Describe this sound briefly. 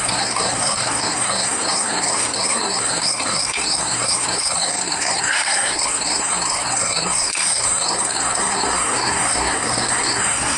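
Insects chirping steadily outdoors: a rapid, even pulsing chirp over a continuous high whine.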